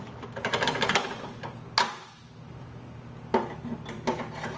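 Metal guide rails of a rolling shutter being slid onto the housing's end caps: a run of light metallic clattering and knocks, with one sharp knock about two seconds in and a few more near the end.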